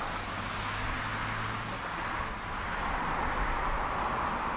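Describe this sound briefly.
Airbus A321neo's CFM LEAP-1A turbofan engines at takeoff thrust during the takeoff roll, heard from beside the runway as a steady rushing jet roar.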